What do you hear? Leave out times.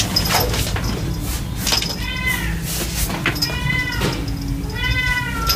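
A cat meowing.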